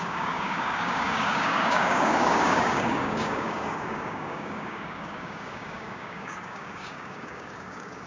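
Road traffic: a vehicle passes close by, getting louder to its peak about two and a half seconds in and then fading away, leaving the steady hum of more distant traffic.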